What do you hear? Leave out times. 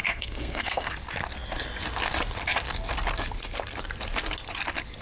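Close-miked eating sounds: wet chewing, lip smacks and slurping of stir-fried noodles eaten with chopsticks.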